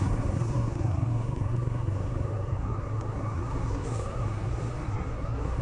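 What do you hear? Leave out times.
Motorcycle engine running steadily under way.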